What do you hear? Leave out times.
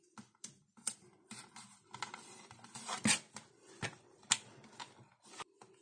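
Black electrical tape being pulled off the roll, torn and pressed down by hand: irregular crackling with a few sharp snaps.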